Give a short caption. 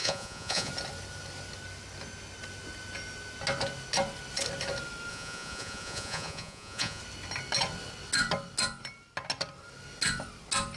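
A steel four-way cross wheel wrench turning and tightening a car's wheel bolts, making irregular sharp metallic clinks and clicks.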